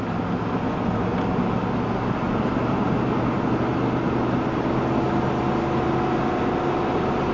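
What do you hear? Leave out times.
Dodge Dakota pickup's engine running on wood gas, heard from inside the cab as the truck accelerates from a stop.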